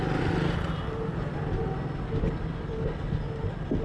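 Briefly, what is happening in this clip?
Blue Indian Railways sleeper coaches rolling past.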